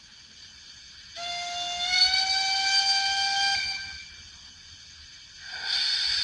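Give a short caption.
Uhlenbrock sound decoder in an LGB Stainz garden-railway steam locomotive, playing its sounds through the model's speaker.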